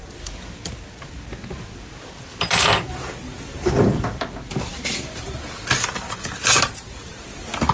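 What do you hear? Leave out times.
Small tools and phone parts being handled on a repair bench: about ten irregular clicks and light taps of small hard objects.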